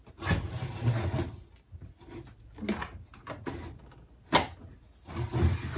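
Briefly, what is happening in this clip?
Plastic Barbie Dream Closet playset being folded shut with its contents inside.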